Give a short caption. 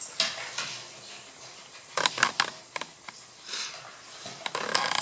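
Dogs playing and moving on a polished wooden floor: clicks and scrabbles of their claws on the boards, with scuffles and bumps.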